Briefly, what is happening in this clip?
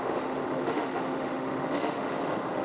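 Kiha 127 diesel railcar running at speed, heard from inside the passenger cabin: a steady running rumble and drone, with wheels clicking over rail joints throughout.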